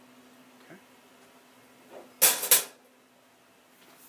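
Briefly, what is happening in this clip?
Steady low hum.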